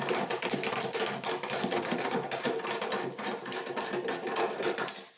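Rapid, steady mechanical clicking and rattling of a hand tool at work on the old bathtub drain as it is taken out, stopping abruptly near the end.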